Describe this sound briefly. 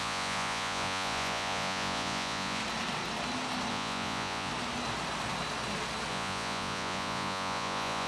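Model freight train running on the layout: a steady rolling whirr of wheels on track and motors.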